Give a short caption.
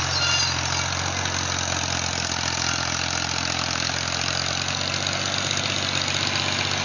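Tractor engine running steadily as it pulls a plough through the field. It is loud as it passes close.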